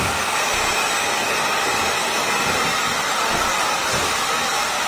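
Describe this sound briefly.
Handheld electric heat gun running steadily, its fan blowing hot air over vinyl wrap to warm it so it grabs the board.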